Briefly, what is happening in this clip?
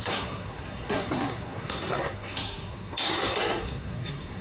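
Close-up eating sounds of a person eating a bowl of hủ tiếu rice noodles.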